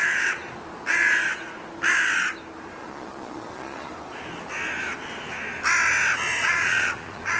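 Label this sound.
crow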